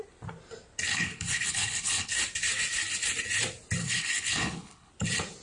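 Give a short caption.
Quick, rough scraping and rubbing strokes from soldering work on a circuit board.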